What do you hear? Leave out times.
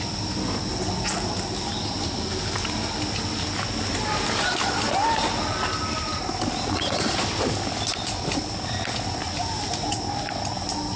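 Outdoor insect drone, a steady high hum.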